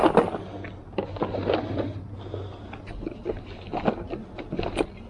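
Hands rummaging in a packed canvas bag: irregular rustling of the fabric with scrapes and small knocks from the things inside.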